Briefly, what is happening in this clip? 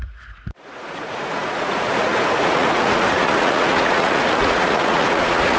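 Shallow, fast river rushing over stones and boulders.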